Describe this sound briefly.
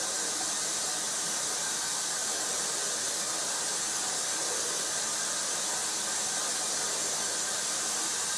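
Steady loud hiss that starts and stops abruptly.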